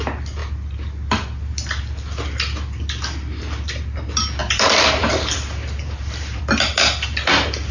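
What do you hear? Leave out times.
Metal spoons and chopsticks clinking and scraping against ceramic bowls as two people eat curry, in scattered sharp clinks.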